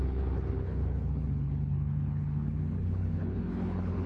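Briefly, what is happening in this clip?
Car engine running, its pitch slowly rising and falling as the engine speed changes.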